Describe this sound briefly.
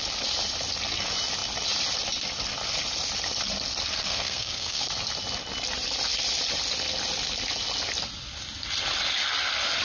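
Chilli-marinated pork ribs frying in hot oil in a steel wok.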